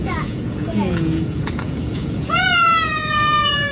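A young child's drawn-out whining cry: one long high note that starts about two and a half seconds in and slowly falls in pitch, over a crowd's chatter.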